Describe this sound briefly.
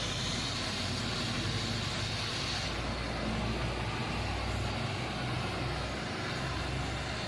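Gas cutting torch hissing steadily as its flame cuts through steel, over a low machine drone.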